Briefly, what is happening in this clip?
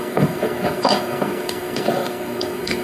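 Scattered small metallic clicks and taps of pliers and a screwdriver working a cotter pin out of the brush holder of a small electric motor.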